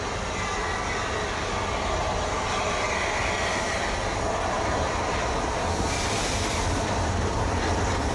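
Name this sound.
steam locomotive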